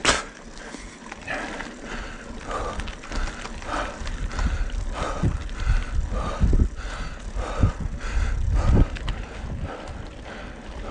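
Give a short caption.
Mountain bike riding over cracked concrete and a rough dirt track: tyres crunching.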